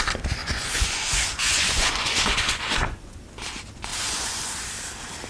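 Paper pages of a paperback book rustling as they are handled and turned, with a sharp tick about two seconds in. After a brief pause comes a fainter, steady rustle.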